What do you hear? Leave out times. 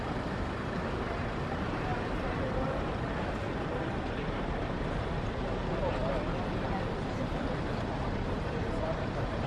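Busy city street ambience: a steady wash of traffic noise with the voices of passing crowds mixed in.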